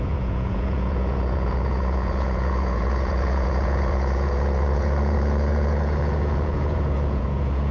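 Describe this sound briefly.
MAN LE280B 4x4 truck's diesel engine running steadily on the move.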